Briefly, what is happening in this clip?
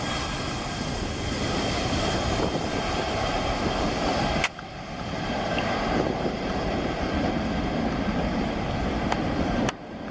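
Boeing 747-400 freighter's four turbofan engines at takeoff thrust during the takeoff roll and climb-out: a whine over a rumble that grows loud as the jet passes.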